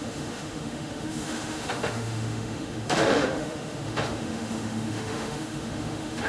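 Metal spatula scraping and knocking against a gas grill's grate while burgers are turned: a few short scrapes, the loudest about two and a half seconds in, over a steady low hiss.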